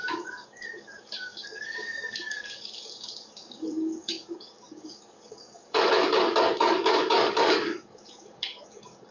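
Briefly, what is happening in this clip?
Someone whistling a short wandering tune over the faint hiss of oil frying in a pan.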